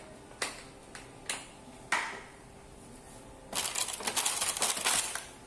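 Kitchen handling sounds: three sharp taps as rice is packed and turned out of a green plastic cup mould into banana-leaf-lined bamboo baskets, then about a second and a half of dense rustling and crackling.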